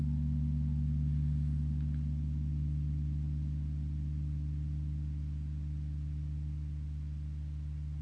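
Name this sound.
gong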